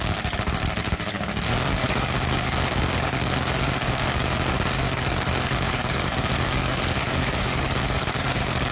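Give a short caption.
Top Fuel nitromethane drag bike engine idling.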